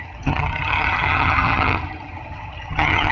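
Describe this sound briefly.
Tractor diesel engine running hard under load as it pulls a trolley.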